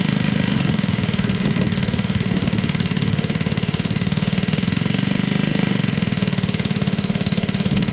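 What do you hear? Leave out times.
Small petrol engine aboard a wooden boat running steadily, driving the generator for electrofishing.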